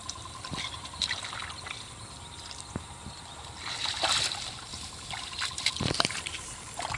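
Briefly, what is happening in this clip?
Shallow creek water splashing and trickling as hands work a mesh bag in it.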